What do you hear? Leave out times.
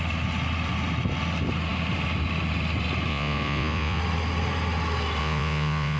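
Claas farm tractor's diesel engine running steadily under load while tilling a muddy rice paddy.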